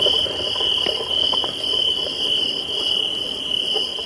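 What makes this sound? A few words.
cricket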